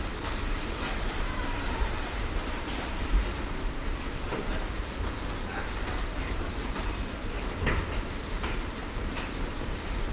cologne, kalk, kalker hauptstr, subway
afternoon in the footpass subway, moving staircases, people
soundmap nrw social ambiences/ listen to the people - in & outdoor nearfield recordings